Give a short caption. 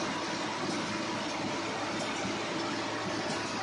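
Wire mesh welding machine running: a steady low hum under dense mechanical rattle.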